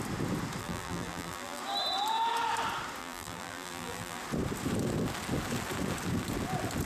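Wind buffeting the microphone on an open football pitch, with a brief high referee's whistle and a shout about two seconds in. The wind rumble grows louder and more gusty from about four and a half seconds in.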